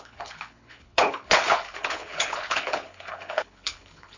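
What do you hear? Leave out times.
Blocks of ice, frozen in cut-open plastic bottles, knocking and sliding into a plastic planter trough, with plastic crinkling and water from a plastic bottle splashing over the ice.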